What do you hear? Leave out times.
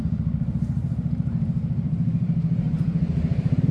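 A motorbike's engine running in the street, a steady low rumble.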